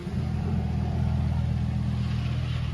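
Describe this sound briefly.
Lamborghini Huracán's V10 engine pulling away at low speed.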